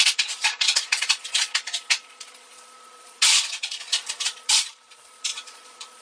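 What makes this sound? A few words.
skittles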